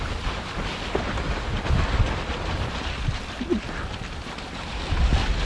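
Mountain-bike tyres rolling over slushy snow and mud, a steady crackling hiss, with wind rumbling on the microphone.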